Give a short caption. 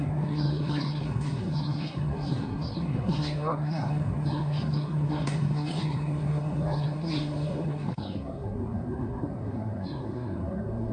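Small birds chirping in many quick short notes over a steady low hum.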